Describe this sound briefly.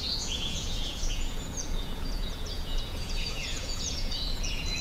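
Several songbirds singing at once, many short chirps and whistles overlapping without a break.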